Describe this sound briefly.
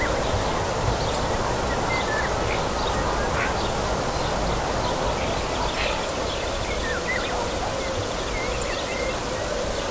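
Early-morning riverside ambience.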